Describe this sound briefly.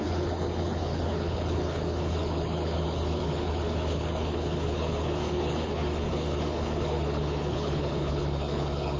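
Kenworth T800 semi-truck's diesel engine and stacks running steadily under way, a constant low drone mixed with road noise.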